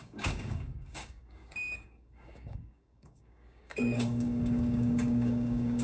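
A few knocks as the dryer door is shut and the machine handled, then a short control-panel beep and another about three and a half seconds in as Start is pressed, after which the Whirlpool Cabrio electric clothes dryer starts up with a steady hum of motor and turning drum.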